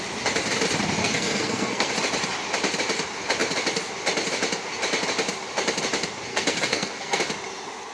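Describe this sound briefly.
Locomotive-hauled Indian Railways express with sleeper coaches passing at speed.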